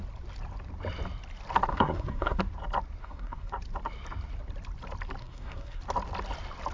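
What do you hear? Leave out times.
Water splashing and slapping at the side of a kayak where a hooked jack crevalle is held alongside, in irregular bursts over a steady low rumble of wind on the microphone.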